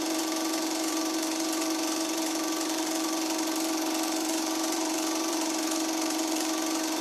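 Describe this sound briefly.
Film projector running: a steady motor hum under the fast clatter of the film-transport mechanism.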